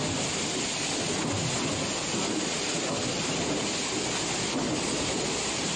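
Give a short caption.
Mechanical stamping presses running progressive dies for cabinet hinge parts.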